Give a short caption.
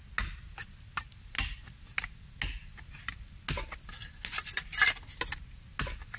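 Knife point being driven through a thin metal tin lid resting on a log, punching holes.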